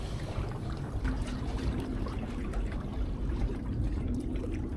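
Sea water lapping and trickling among the tetrapod blocks of a breakwater, with a faint steady hum from about a second in and a few light clicks.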